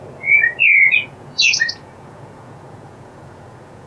Lambert St, Skipton, UK - Hr Sort
Hr Sort, aka Mr Black, is a very common nick name for the local blackbird in Denmark.